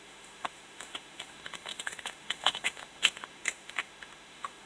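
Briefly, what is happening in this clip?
Cat chewing and crunching raw Cornish hen rib bones.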